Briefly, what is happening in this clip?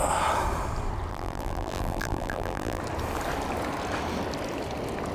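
Wind rumbling on the camera microphone, a steady low noise.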